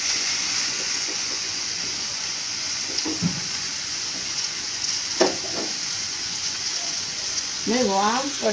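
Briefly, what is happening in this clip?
Diced vegetables sizzling as they fry in a large aluminium pot, a steady hiss with occasional short knocks as they are stirred.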